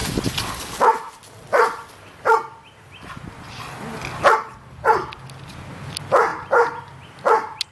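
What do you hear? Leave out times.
Short, sharp dog barks as a pit bull–Doberman mix puppy and a beagle play-fight.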